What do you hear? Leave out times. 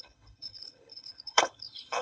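Tokay gecko, cornered and poked by a finger, giving short croaking calls as a defensive threat.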